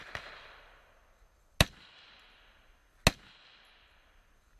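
Four gunshots: a quick pair near the start, each with a long echoing tail, then two sharper, louder single shots about a second and a half apart.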